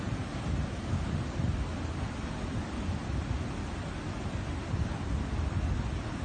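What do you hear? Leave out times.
Waterfall and rushing river water making a steady, even roar, with an uneven low rumble underneath.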